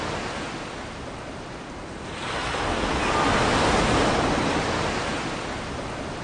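Ocean waves rushing, a steady surge that swells about two and a half seconds in, eases off, and builds again near the end.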